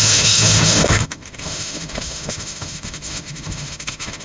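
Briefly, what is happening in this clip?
Brush bristles scratching as boiled linseed oil is brushed onto an oak-veneered board.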